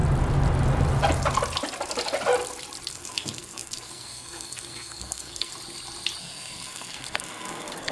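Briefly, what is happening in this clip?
Bathroom sink faucet running.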